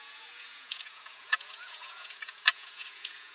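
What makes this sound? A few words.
plastic tube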